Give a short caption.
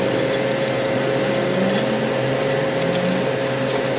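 A steady hum with a constant tone throughout.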